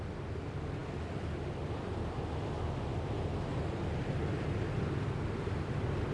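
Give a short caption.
Rushing floodwater and surf, a steady noise that grows gradually louder as the tsunami surge spreads.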